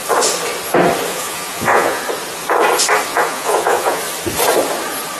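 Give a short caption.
Toy terrier puppy gnawing a small chew on a wooden floor: faint, irregular small clicks and knocks.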